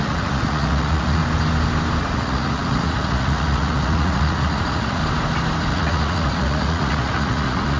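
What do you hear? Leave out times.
Diesel engine of a crawler crane running steadily, a low continuous drone with a constant pitch.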